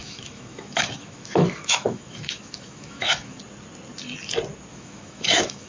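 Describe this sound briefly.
Thin buckwheat-flour batter being stirred by hand in a steel pan: short, irregular wet clicks and squelches.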